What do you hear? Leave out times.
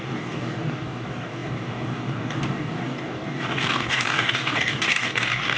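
Dishes and glassware clinking and being handled over a steady low hum, with a drink being poured.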